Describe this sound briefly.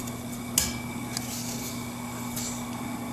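Handling clicks from the CZ Scorpion EVO 3 S1 carbine's folding stock being folded down.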